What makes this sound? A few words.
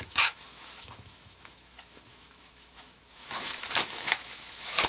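plastic bag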